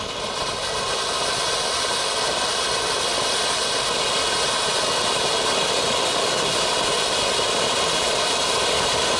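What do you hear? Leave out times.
Lesli Magma firework fountain burning.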